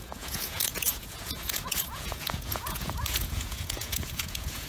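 Pruning shears snipping through thin roots of a young grapevine rootstock: two sharp snips about a second apart, with a few fainter clicks around them.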